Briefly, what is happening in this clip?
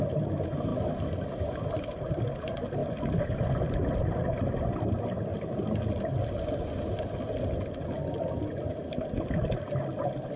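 Underwater ambience heard through a camera's waterproof housing: a steady, muffled rush of water with faint, scattered clicks.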